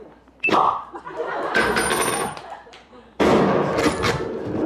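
Pre-recorded dance-performance soundtrack played over the PA, cut into abrupt edited fragments: a burst about half a second in that carries on for about two seconds, a short drop, then a dense burst from about three and a half seconds in that stops suddenly.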